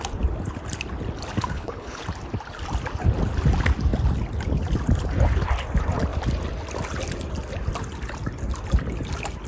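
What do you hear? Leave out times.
Wind buffeting the microphone over water splashing and lapping.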